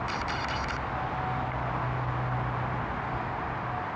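Steady outdoor background noise. A brief dry rattle comes about half a second in, and a low hum rises in the middle and fades.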